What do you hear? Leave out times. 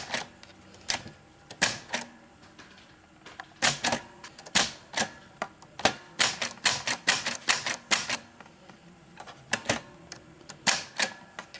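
Typing on a 1941 Smith-Corona manual typewriter.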